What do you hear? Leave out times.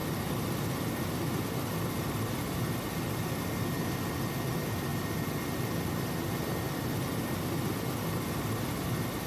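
Military transport helicopter.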